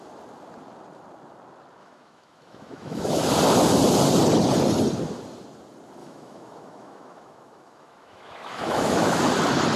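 Sea waves breaking on a pebble beach and against a concrete pier footing: a low wash, then a big wave crashing about two and a half seconds in, and another building near the end.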